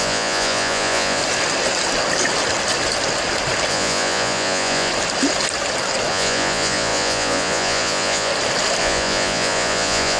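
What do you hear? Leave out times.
Shallow, stony alpine river running over riffles: a steady, soft rush of flowing water.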